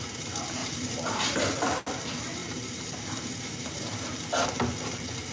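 Chicken frying in a pan, a steady sizzle, with two brief clatters of kitchen utensils about one and a half seconds in and about four and a half seconds in.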